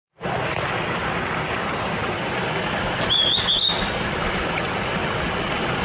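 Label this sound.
cuckoo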